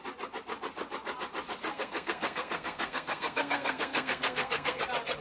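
Fodder chaff cutter running and chopping sugarcane tops as they are fed in, a steady fast beat of about eight pulses a second that grows a little louder over the stretch.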